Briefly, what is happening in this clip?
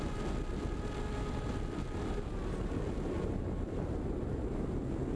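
Wind rushing over the onboard microphone of a fixed-wing RC plane in low flight.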